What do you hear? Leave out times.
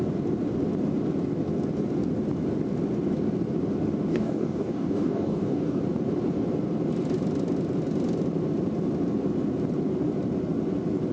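Jet airliner's engines at takeoff thrust during the takeoff roll, heard inside the cabin over the wing: a steady, loud rumbling noise.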